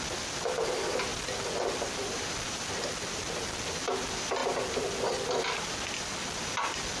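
A steel meat cleaver tapping on the hose connection of a gas regulator: a series of short, sharp, irregular taps with pauses between, the hose being tightened onto the regulator's outlet.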